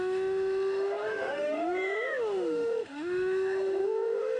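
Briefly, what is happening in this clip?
A clan of spotted hyenas calling over one another as they crowd lions at a kill: many overlapping pitched calls that slide up and down, without a break.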